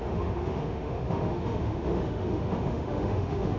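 Yokohama Municipal Subway Blue Line 3000A car with Mitsubishi GTO-VVVF traction equipment running, heard from inside the car: a steady rolling noise of wheels on rail, heaviest in the low range.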